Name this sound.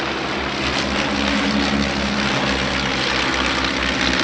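propeller aircraft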